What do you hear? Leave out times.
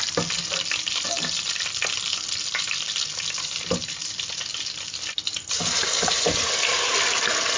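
Meat frying in hot vegetable oil in a metal pot: a steady sizzle, with scattered clicks and knocks of a spoon against the pot as pieces are lifted out.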